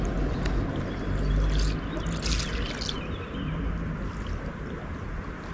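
Water running and trickling down a concrete-lined irrigation channel, a steady rushing sound with a few faint short clicks or splashes over it.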